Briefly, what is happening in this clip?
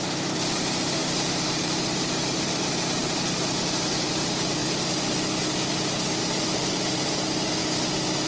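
De Havilland Beaver floatplane's engine and propeller droning steadily in flight, heard from inside the cabin, with an unchanging pitch and level.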